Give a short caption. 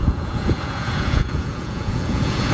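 Boeing 737 MAX 8 jet engines on landing: a steady whine on the approach that slides down in pitch around touchdown.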